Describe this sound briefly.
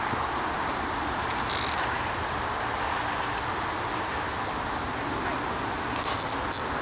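Steady outdoor background hiss.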